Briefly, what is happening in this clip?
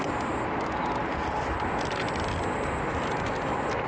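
Riverside night ambience.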